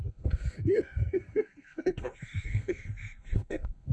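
People laughing helplessly in short, repeated bursts.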